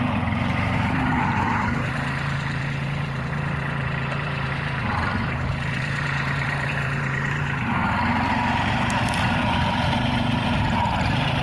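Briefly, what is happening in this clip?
Kubota mini tractor's diesel engine running steadily under load while its rear-mounted implement works the soil between sugarcane rows.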